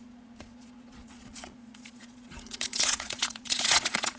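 Waxed-paper wrapper of a 1989 Fleer baseball wax pack being torn open and crinkled, a dense crackling that starts about three seconds in after a few faint ticks of cards being handled.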